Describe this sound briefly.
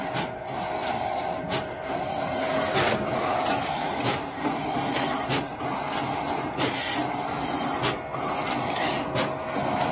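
Large-format HP inkjet printer printing a wide sheet: a faint steady whine from its mechanism, with short clicks scattered through it.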